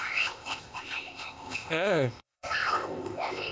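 Young children's high-pitched voices babbling and calling out, with one loud call about two seconds in. A split-second dropout to total silence follows it.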